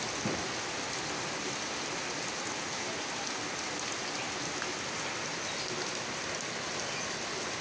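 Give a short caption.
Steady rain falling on a gravel yard, with scattered sharper drop ticks.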